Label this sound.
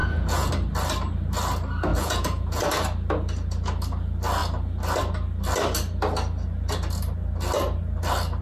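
ratchet wrench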